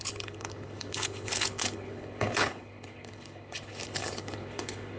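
A foil trading-card pack crinkling and being torn open by hand, with rustling as the cards are slid out. It comes in short crackly bursts, loudest about two and a half seconds in.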